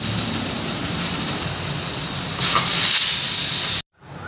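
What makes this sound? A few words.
pressure cooker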